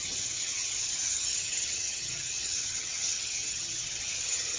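Aerosol can of bathtub paint spraying in one long, unbroken hiss as paint is laid onto the tub.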